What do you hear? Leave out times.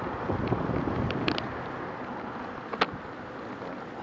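Wind rushing over the microphone of a moving camera, with road and traffic noise and a few sharp clicks.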